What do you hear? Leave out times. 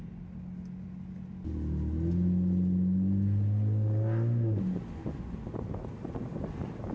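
Honda Accord 3.0-litre V6 breathing through an OBX cat-back exhaust with the resonator and muffler deleted, heard from inside the cabin while driving.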